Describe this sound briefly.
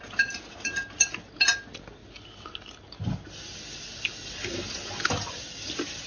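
Dishes and cutlery clinking and knocking, some clinks briefly ringing.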